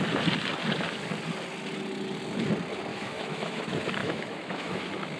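Mountain bike rolling down a muddy, leaf-covered trail and out onto asphalt, with steady tyre and riding noise.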